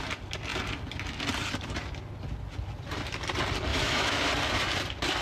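Damp kitchen paper towel rustling and crinkling as it is peeled off a raw fish fillet, in several bursts, loudest about four seconds in.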